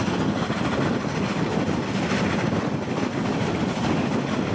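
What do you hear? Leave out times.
Steam-hauled train running steadily along the track: a constant rolling rumble of wheels on rails with clickety-clack.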